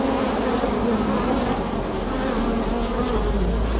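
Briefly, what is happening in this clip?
Carniolan honey bees buzzing at a hive entrance as foragers fly in and out, many wingbeat hums overlapping and wavering in pitch as single bees pass close.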